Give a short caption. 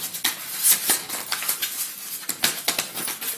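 A stiff sheet of chart paper being handled and folded: crisp rustling and crackling, with many short irregular clicks as the sheet is flipped and pressed into folds.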